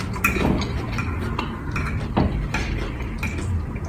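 Close-up eating sounds: chewing a mouthful of pasta with many light, irregular clicks and smacks, and a fork working in a bowl. The sharpest click comes near the end.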